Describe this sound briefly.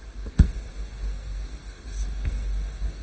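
Scattered clicks of a computer mouse and keys while working in a code editor.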